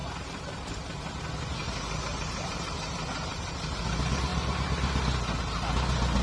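Diesel engine of a dump truck running, growing louder about halfway through and again near the end, while the raised tipper bed comes back down.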